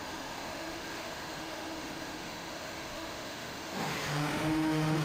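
A motor running steadily, becoming louder with a change of pitch about four seconds in.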